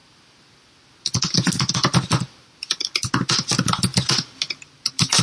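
Typing on a computer keyboard: three quick runs of keystrokes, starting about a second in.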